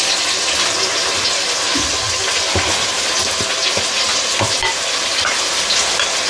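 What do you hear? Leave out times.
Chopped onions sizzling steadily in hot oil in a pot during the first sauté step.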